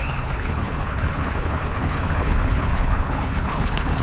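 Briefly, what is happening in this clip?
Coloured smoke cartridge hissing steadily as it pours out pink smoke, with wind rumbling on the microphone.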